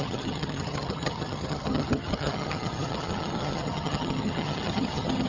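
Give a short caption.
Husqvarna dirt bike engine running under the rider, revving up and dropping back again and again as it is ridden along a rough trail.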